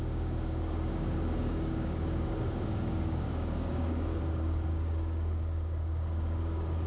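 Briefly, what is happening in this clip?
Light single-engine plane's piston engine and propeller running, heard from inside the cockpit as it rolls along the runway.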